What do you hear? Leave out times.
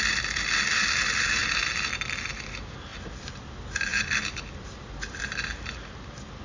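Apple snail egg clutches crushed under a metal wire potato masher on a ceramic plate.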